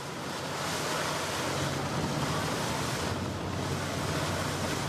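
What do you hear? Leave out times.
Wind buffeting the microphone over the rush of river water, with the low steady drone of passenger launch engines beneath.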